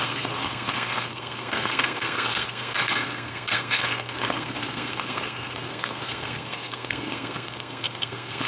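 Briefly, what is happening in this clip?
Rustling and crinkling of a small fabric garment being handled and shaped by hand, with scattered sharp clicks and taps, over a faint low steady hum.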